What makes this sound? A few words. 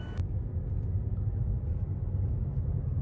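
vehicle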